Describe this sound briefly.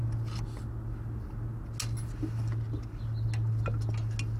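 Scattered metallic clicks, clinks and light scrapes from a CV axle and hand tools being worked on.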